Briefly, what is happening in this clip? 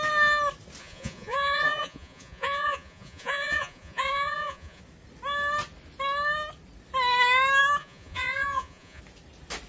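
Domestic cat meowing over and over, about nine meows in a row.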